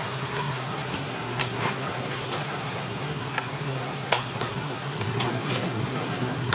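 Street-stall kitchen noise: a steady low machine hum with scattered clicks and clinks of utensils against a stainless-steel batter bowl as chicken is worked in the batter. Near the end, battered chicken is bubbling in a deep fryer.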